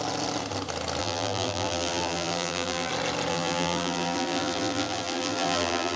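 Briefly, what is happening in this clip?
Chevy mud truck engines running at high revs while driving through a mud pit.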